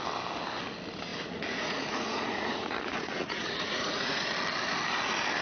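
Ice skate blades scraping and gliding over the ice in a steady hiss, growing louder toward the end as the skater nears.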